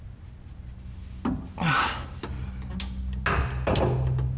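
A long wrench being heaved on a shock-mount bolt: a short strained grunt and breath, then three sharp metallic clicks about half a second apart.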